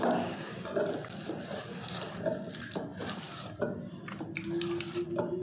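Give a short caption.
A hand squishing and stirring a wet rice-flour and wheat-flour batter in a steel bowl.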